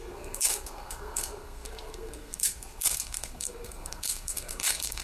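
Plastic wrapping of an L.O.L. Surprise ball being peeled off in strips by hand, giving irregular crinkles and tearing crackles, with the loudest crackles near the end.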